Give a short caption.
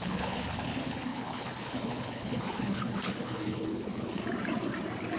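Jeep engine running off-road, heard through heavy hiss from a phone's microphone, with a couple of sharp knocks.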